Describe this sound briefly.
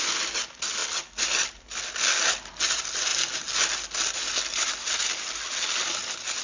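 Tissue paper rustling and crinkling as the layers of a tissue paper flower are pulled apart and fluffed by hand.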